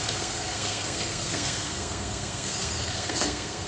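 Oil sizzling in a frying pan as a spatula stirs raw ash gourd (chal kumra) strips into scrambled egg and spices, with a brief scrape of the spatula about three and a half seconds in.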